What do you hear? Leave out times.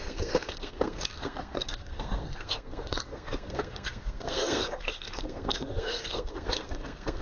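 Close-miked wet eating sounds: sucking, slurping and chewing at the marrow of a braised marrow bone held to the mouth, a dense run of smacking clicks that keeps going throughout.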